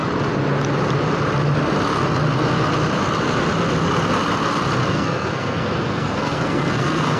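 Motorcycle engine running steadily at low speed in slow traffic, a low even hum under a constant rush of road and traffic noise.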